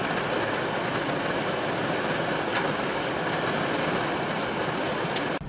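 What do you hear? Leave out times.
Steady road noise inside a moving vehicle, tyres rolling on a gravel road.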